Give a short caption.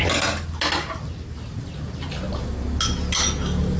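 Metal spoons clinking and scraping against ceramic soup bowls during a meal, in many short, irregular clicks.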